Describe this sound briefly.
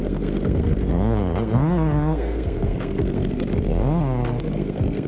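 Stihl chainsaw running at idle and revved up and back down several times, each rev a quick rise and fall in pitch.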